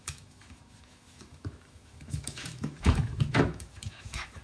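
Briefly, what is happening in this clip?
Scattered light clicks and taps of a toy poodle's claws and paws scrabbling on a hard wood-look floor while it play-wrestles with a kitten.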